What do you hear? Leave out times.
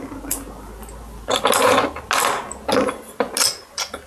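Things being handled on a woodblock carver's bench: scattered clinks and knocks of tools and objects being set down on wood, with a few bursts of paper rustling as a printed sheet is laid over the block.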